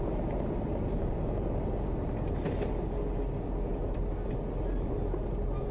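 Steady rumble of road and engine noise inside a moving car, as a dashcam picks it up, with a faint steady hum; no distinct impact stands out above it.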